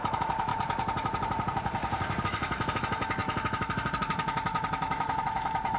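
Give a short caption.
Hydraulic breaker hammer on a Cat backhoe loader pounding old concrete, a rapid, steady run of ringing blows.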